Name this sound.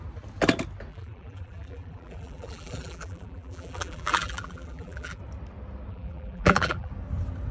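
pool skimmer net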